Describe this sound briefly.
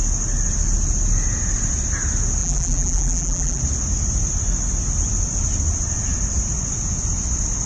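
Steady high-pitched insect chorus, crickets or similar, under a low rumble.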